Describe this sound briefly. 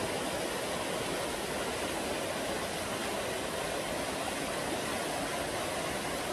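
Mountain stream rushing over boulders in small cascades: a steady, loud rush of falling water.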